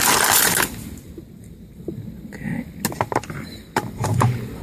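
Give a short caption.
Small craft supplies, wire spools, plastic packets and tools, rattling and clicking against each other in a plastic tool case tray as a hand rummages through them.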